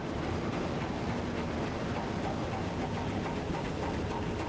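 Flax-processing line machinery running, a loud, steady mechanical din with a faint underlying hum.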